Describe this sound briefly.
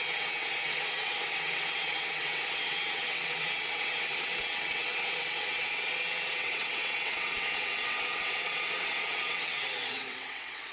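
Angle grinder with a grinding disc cutting into a steel plate in steady back-and-forth passes, grinding off the mill scale.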